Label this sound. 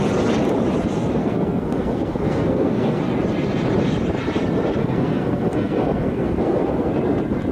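model jet engine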